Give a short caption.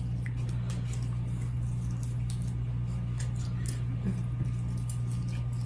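Eating sounds: small wet smacks and clicks of chewing and of sauced chicken wings being pulled apart by hand, scattered throughout over a steady low hum.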